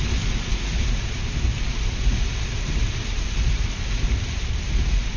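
Heavy rain falling on a car's roof and windshield, heard from inside the cabin, over a steady low rumble.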